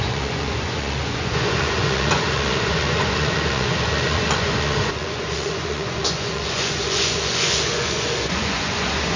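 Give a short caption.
Restaurant wok station: the steady roar of a gas wok burner, with metal ladle and wok clanks.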